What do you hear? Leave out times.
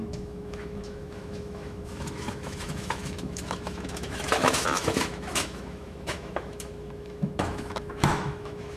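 Refrigerator door handled and opened.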